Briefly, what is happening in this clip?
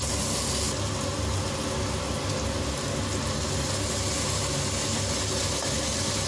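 Onions and tomatoes sizzling as they fry in oil in a pressure-cooker pan, stirred with a steel spoon.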